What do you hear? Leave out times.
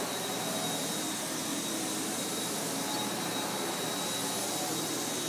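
Panasonic MC-UG223 bagged upright vacuum cleaner running steadily while pushed over carpet: a constant rush of suction with a thin, steady high motor whine.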